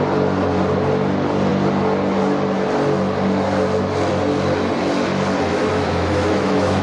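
Modified pulling tractor's engine running hard under full load as it drags a weight-transfer sled, with a loud, steady drone and little change in pitch.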